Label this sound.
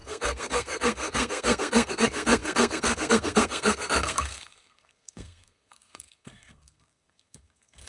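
hand saw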